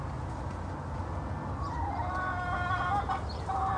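A game fowl chicken giving a drawn-out clucking call starting about halfway through, then a shorter call near the end, over a steady low background rumble.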